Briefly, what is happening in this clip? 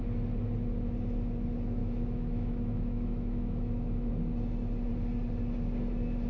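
Sawmill machinery running steadily.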